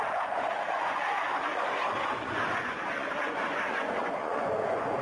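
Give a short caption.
Jet engine noise from a Thunderbirds F-16 flying overhead as it banks and rolls: a loud, steady rushing sound with a wavering level.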